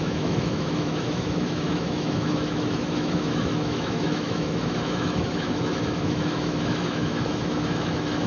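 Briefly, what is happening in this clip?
Steady hum and whir of a running motor, with one constant low tone under an even hiss.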